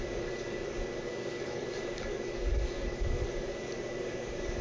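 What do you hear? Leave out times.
Steady background machine hum with a thin high whine over it, and irregular low rumbles now and then.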